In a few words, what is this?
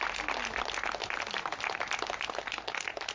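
crowd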